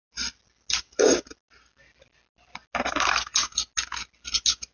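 Crab legs being cracked and picked apart by hand: a few scattered snaps of shell, then a dense run of crackling and clicking from about three seconds in.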